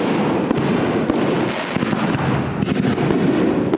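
Aerial fireworks display: a continuous barrage of crackling from bursting shells, with many sharp bangs and a quick cluster of them about three seconds in.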